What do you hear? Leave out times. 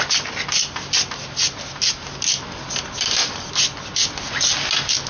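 Small hand knife splitting a thin bamboo strip, separating the outer skin from the inner flesh to thin it.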